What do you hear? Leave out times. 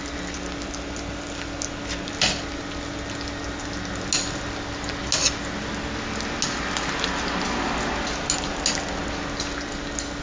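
Long two-pronged meat fork working through slow-cooked pork in sauce inside a Ninja cooker's pot.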